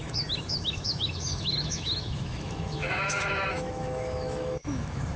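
Birds chirping in quick, repeated short calls, then a loud, wavering, bleat-like voice call for about a second, a little past the middle. A steady tone follows and cuts off sharply about four and a half seconds in.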